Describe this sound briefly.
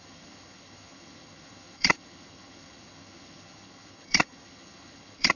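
Computer mouse button clicking, seven sharp clicks spaced unevenly, each a quick press-and-release double tick.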